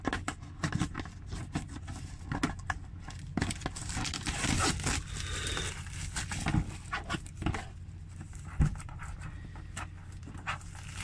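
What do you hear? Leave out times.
Cellophane shrink-wrap being peeled and torn off a cardboard kit box, with irregular crinkling, crackling and small clicks as hands work the wrapper and handle the box.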